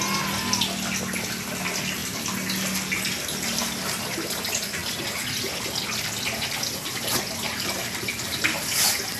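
A steady rushing noise, like running water, with a few faint short knocks over it.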